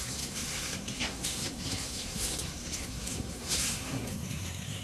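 Open wood and charcoal fire crackling, with irregular sharp pops over a low rumble.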